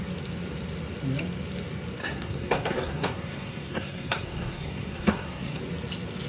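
Potato croquettes sizzling steadily in olive oil in a stainless steel frying pan, with a few sharp clicks of metal forks against the pan as they are turned; the loudest click comes about five seconds in.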